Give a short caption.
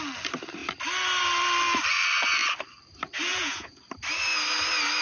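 Remote-controlled toy excavator's electric motors whirring in about five separate bursts as the boom and bucket move, each burst starting and stopping abruptly, with a few sharp clicks in between.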